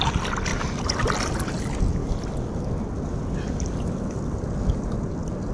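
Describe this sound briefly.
Water lapping against a fishing kayak's hull, with a steady low wind rumble on the microphone.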